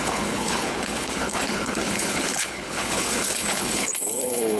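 Small coins clinking as they are handled, then spilling and clattering onto a hard floor about three and a half seconds in, with several coins ringing on high, thin tones for a second or more.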